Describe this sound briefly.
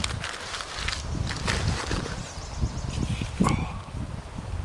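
Wind buffeting the microphone in uneven low gusts, with tree leaves and branches rustling.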